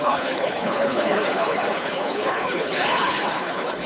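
Indistinct chatter of many people talking at once in a large sports hall, with no single voice standing out.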